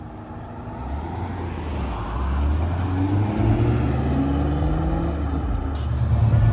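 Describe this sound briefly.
Modified cars driving off one after another, their engines revving up and dropping back through the gears.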